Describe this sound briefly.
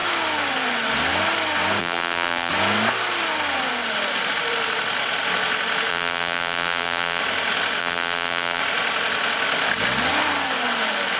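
A 1980 VAZ 2101's four-cylinder engine running with the bonnet open. It idles steadily.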